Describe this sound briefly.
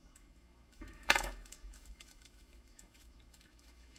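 Thin clear plastic bag being handled and cut open with a scalpel.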